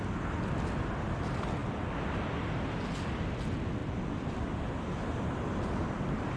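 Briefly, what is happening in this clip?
Waves breaking and washing up a beach, mixed with wind buffeting the microphone as a steady low rumble.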